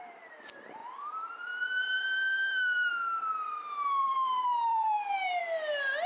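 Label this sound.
siren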